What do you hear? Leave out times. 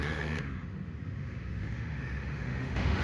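Motocross dirt bike engines revving hard on a dirt race track, the engine notes climbing and dropping in pitch as the bikes accelerate, shift and pass. The sound breaks off abruptly several times where the footage is cut together.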